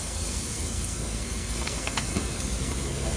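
Egg mixture sizzling and hissing on a hot tawa as liquid is poured onto it and stirred with a metal spatula, with a few faint clicks of the spatula on the griddle.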